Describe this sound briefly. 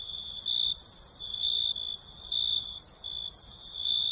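Night chorus of crickets.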